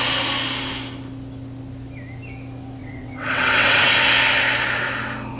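A woman's deep breathing exercise: a breath in through the nose lasting about a second, a held pause, then a longer and louder breath out of about two seconds.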